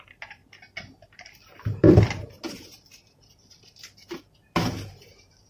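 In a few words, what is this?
handling noise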